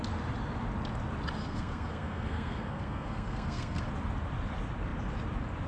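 Steady low rush of river water flowing through a culvert, with a few faint clicks.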